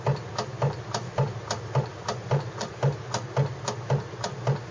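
Hand-cranked rotary microtome cutting a ribbon of paraffin sections, its mechanism clicking in a steady rhythm of about three to four clicks a second, with a dull knock on every second click.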